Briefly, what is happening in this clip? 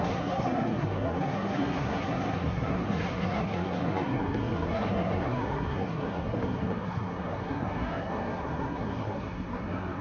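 Tosaden streetcar running on street track: a steady rumble with occasional clicks.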